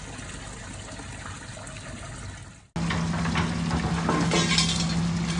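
Water running and trickling into a manhole, a steady wash of noise. About two and a half seconds in it cuts off abruptly, and a louder steady hum with hiss takes over.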